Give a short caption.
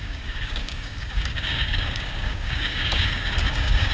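Wind buffeting the microphone of a camera mounted on a rowing shell, a constant low rumble, with the hiss of water rushing along the hull that swells a few times.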